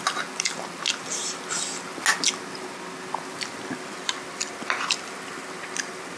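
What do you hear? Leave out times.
Close-up chewing and wet mouth clicks of a person eating chowmein noodles and momo dumplings.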